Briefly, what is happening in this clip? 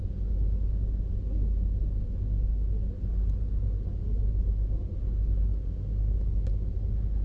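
Steady low rumble of a harbour ferry under way, its level swelling and dipping slightly from moment to moment.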